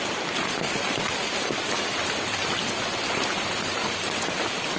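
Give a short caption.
Steady rain falling, with scattered louder drops tapping on an umbrella held overhead.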